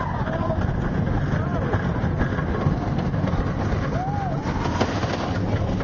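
Steel roller coaster train running along the track at speed, a steady loud rumble with wind rushing past, and riders' shouts and whoops over it.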